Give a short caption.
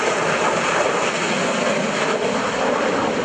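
Boeing 737-200 on final approach with its gear down, its Pratt & Whitney JT8D low-bypass turbofans giving a steady jet noise with a faint high whine.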